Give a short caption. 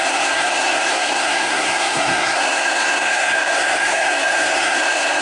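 Handheld craft heat gun blowing hot air steadily to dry wet chalk paste, a rush of air with a steady high whine from the motor.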